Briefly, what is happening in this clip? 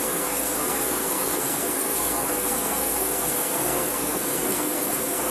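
Big bandsaw mill sawing through a large maple log: a steady running sound with several held tones and a strong high hiss from the band blade in the cut.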